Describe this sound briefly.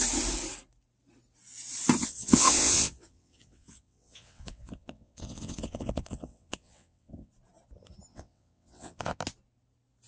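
Cardboard box being opened by hand: packing tape ripped and peeled off in repeated bursts, with shorter rustles and scrapes of cardboard between them and a few pauses.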